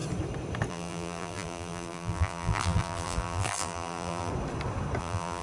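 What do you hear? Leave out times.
Sharp metal clicks and clinks of a small military-style can opener working around the rims of steel food cans, with cans knocking on the wooden table. Canned kidney beans are poured into a cast iron Dutch oven.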